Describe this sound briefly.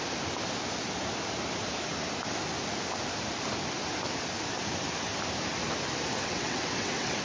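Waterfall: the steady rush of falling water, with a few faint ticks.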